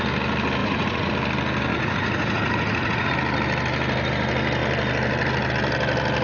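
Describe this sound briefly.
Heavy diesel engine of a LeTourneau Super C CarryAll pan scraper running steadily under a higher, gliding whine.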